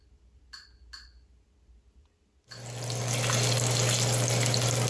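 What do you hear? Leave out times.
Hot oil sizzling and crackling steadily as battered shrimp tempura deep-fries in a small saucepan on a gas burner, with a steady low hum underneath.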